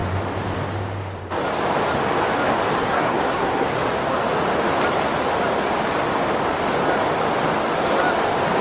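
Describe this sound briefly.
The Chattahoochee River rushing fast and turbulent below Buford Dam, its flow swollen by a dam water release.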